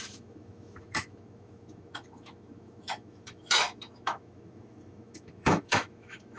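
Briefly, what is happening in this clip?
Kitchen handling noise: a wooden cabinet door opened and knocked shut, and dishes clinking as they are taken out, heard as a string of short knocks and clinks.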